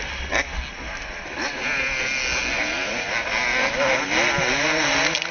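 Dirt bike engines revving hard, their pitch rising and falling as the riders accelerate and shift, with a low rumble of wind on the microphone in the first second.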